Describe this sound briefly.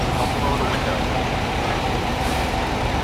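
Steady city street traffic noise: vehicle engines idling and running in slow traffic, with a low steady hum and faint voices in the background.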